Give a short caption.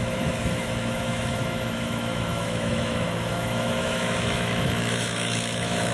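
Stihl BR 600 backpack blower running steadily at working speed while blowing hay down a slope.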